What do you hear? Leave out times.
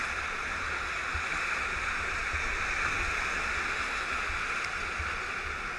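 Whitewater rapids rushing steadily around a canoe running a river at high water, a constant hiss of churning water with irregular low thumps and a few brief louder splashes.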